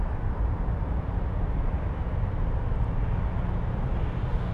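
Steady wind rumbling on the camera microphone, a low, even noise with no distinct events.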